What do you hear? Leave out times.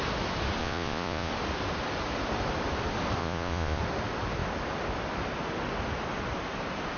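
Sea surf washing steadily on the shore, with wind buffeting the microphone as a gusty rumble underneath.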